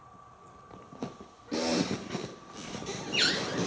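Loud rustling and crackling starts just before two seconds in, near an African grey parrot. Near the end the parrot gives a sharp, falling squawk.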